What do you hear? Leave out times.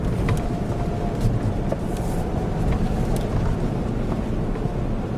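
Toyota Hilux pickup heard from inside the cab, climbing a rough gravel track: a steady low engine and tyre drone with scattered clicks and rattles.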